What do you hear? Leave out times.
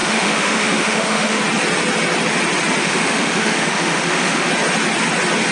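Deutz 620-series V12 engine running steadily and loudly.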